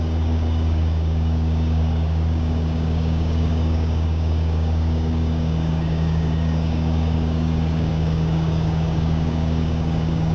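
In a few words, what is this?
turboprop aircraft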